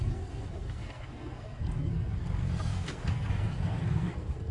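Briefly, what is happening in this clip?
Engine of an earth-moving machine working as it pushes dirt, its sound swelling and easing several times as the load changes.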